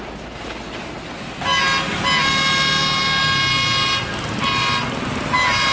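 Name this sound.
train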